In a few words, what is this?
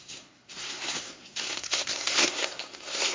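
plastic bag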